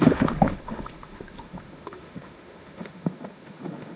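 Knocks and water sounds from an inflatable PVC boat on a river: a loud cluster of knocks and splashes in the first second, then small scattered clicks over quiet water noise.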